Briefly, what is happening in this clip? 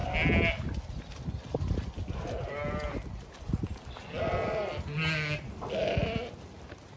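A flock of Zwartbles sheep bleating, about eight calls one after another.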